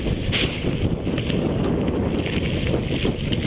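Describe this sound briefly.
Wind rushing over the microphone with tyre rumble and frame rattle from a mountain bike speeding down a wet gravel trail.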